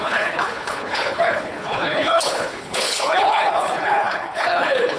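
Indistinct voices echoing in a large hall, with a few sharp clashes of steel training longswords during a fencing exchange.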